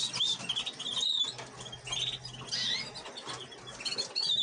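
Canary nestlings giving high, thin begging chirps in short bursts, several times over, while being hand-fed from a syringe.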